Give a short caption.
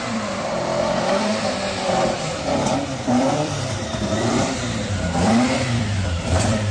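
Silver Saab 96 rally car's engine being revved repeatedly, the pitch rising and falling in a series of blips.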